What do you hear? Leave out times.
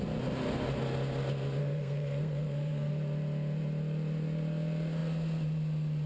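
Engine of a 1972 Porsche 914 IMSA widebody race car, a 2270cc flat-four, heard from inside the cabin while driven hard on track.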